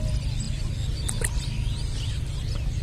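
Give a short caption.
Outdoor ambience over shallow water: a steady low rumble under a high hiss of faint bird chirps, broken by a few sharp clicks.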